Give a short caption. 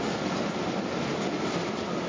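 Coaches of a loco-hauled passenger train passing close by at speed.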